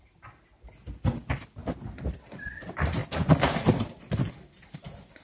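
Hoofbeats of two horses trotting over soft dirt and straw footing, a scatter of uneven thuds that grows loudest about two and a half to three and a half seconds in.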